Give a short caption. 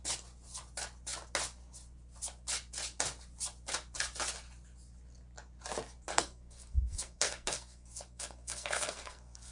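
Tarot and oracle cards being shuffled by hand and dealt onto a wooden table: an irregular run of crisp card snaps and taps, coming in bursts with short pauses between.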